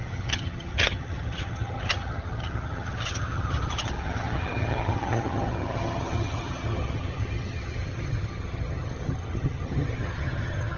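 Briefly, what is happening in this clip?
Road traffic on a highway.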